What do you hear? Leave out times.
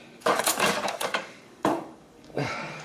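Metal cutlery clinking and rattling in a kitchen drawer's plastic tray as it is rummaged through.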